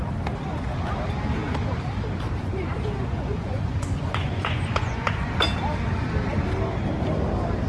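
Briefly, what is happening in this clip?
Background chatter of spectators and players at an outdoor ballfield.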